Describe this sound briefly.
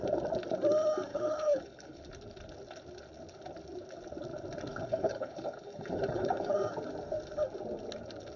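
Scuba diver breathing through a regulator underwater.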